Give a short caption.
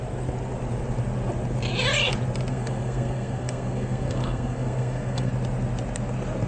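Young puppies whimpering and squeaking: several short, high-pitched cries spaced out over a steady low hum.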